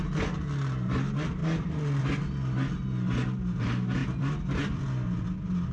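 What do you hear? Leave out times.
Ford Falcon drift car's engine revving hard and continuously, the pitch rising and falling again and again as the car is drifted.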